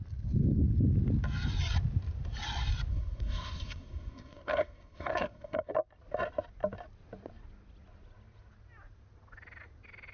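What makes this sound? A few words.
food preparation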